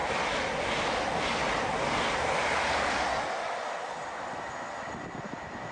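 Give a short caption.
Network Rail's yellow New Measurement Train, an HST, passing through the station at speed.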